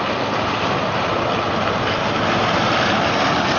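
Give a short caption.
Claas Lexion combine harvester running as it harvests maize.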